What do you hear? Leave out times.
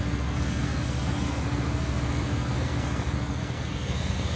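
Fire apparatus engines running steadily while pumping water to charged hose lines and a ladder stream.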